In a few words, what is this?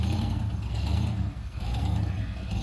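car engine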